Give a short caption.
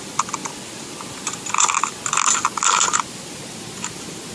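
Kel-Tec KSG pump-action 12-gauge shotgun being worked by hand to clear a jam: a spent shell that did not eject and the next round stuck part-way. Scattered metallic clicks and clacks of the action.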